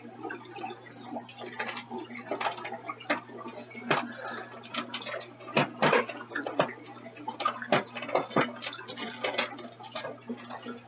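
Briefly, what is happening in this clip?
Irregular clicks, taps and knocks of hands handling objects at a fish tank.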